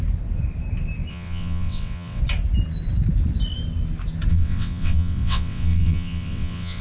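A few sharp metallic clicks and knocks of hand tools working on the loader's hydraulic hose fittings, over a low rumble, with birds chirping.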